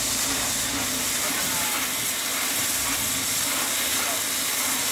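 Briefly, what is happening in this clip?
Steam locomotive standing in steam, hissing steadily, with a steady low hum underneath.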